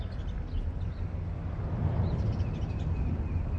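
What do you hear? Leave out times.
Steady low engine drone with wind noise on the microphone, and a few small clicks and taps.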